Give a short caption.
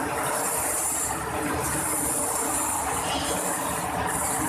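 Cassava skin-peeling machine running: its rotating drum turns with cassava roots tumbling inside, a loud steady mechanical clatter with hiss.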